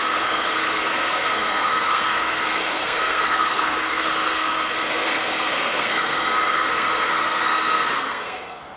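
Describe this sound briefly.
Heat gun running steadily with a faint high whine, blowing hot air to soften the glue holding a car door speaker's cover in its mount.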